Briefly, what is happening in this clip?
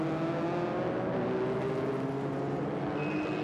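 Race car engines going by one after another at speed, each engine note rising and falling as the cars pass.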